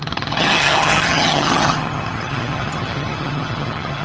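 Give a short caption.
Honda H'ness CB350's single-cylinder engine running and revving, the exhaust note from Honda's teaser.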